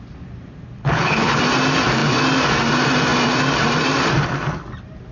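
Countertop blender motor switching on about a second in and running steadily for about three and a half seconds while it purées dried red chillies, onion, spices and vinegar into a sauce, then winding down near the end.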